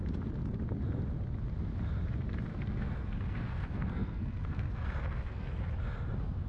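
Steady, loud rumble of wind buffeting the camera microphone as a mountain bike runs down a rough enduro trail.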